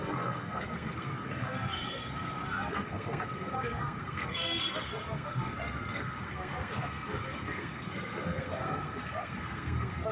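Street ambience: a murmur of voices and traffic noise, with a brief high-pitched call just before halfway.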